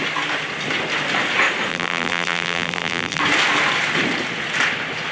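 Excavator's demolition grapple breaking into a brick wall: sharp knocks and cracks and a longer rush of falling brick and debris a little past halfway, over the steady hum of the excavator's diesel engine.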